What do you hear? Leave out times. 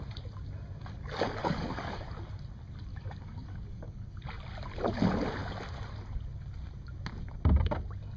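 Kayak paddle strokes.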